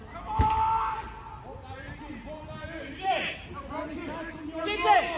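A football struck once with a sharp thud about half a second in, amid players' shouts and calls, the loudest calls near the end.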